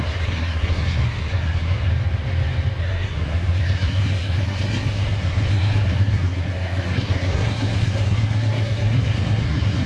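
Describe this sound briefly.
Diesel-electric freight locomotives working a train, a deep steady engine rumble.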